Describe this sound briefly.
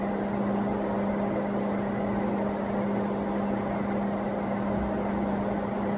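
A steady electrical hum: one strong low tone with fainter higher tones over a light hiss, unchanging.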